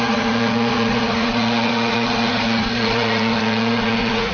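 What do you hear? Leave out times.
Diesel engine of a truck-mounted concrete boom pump running loud at steady high revs.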